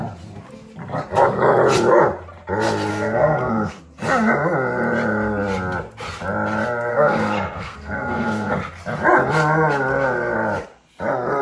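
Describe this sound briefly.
Golden retrievers growling at each other as they play-fight, in a run of long, wavering growls that rise and fall in pitch.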